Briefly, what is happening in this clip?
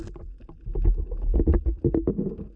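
Muffled underwater sound from a submerged camera: water moving and gurgling against the housing, with a steady low hum and many scattered sharp clicks and knocks.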